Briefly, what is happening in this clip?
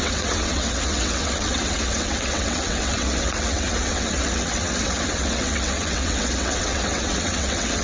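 Salmon patties frying in a skillet of hot oil: a steady sizzle, with a few sharp pops scattered through it.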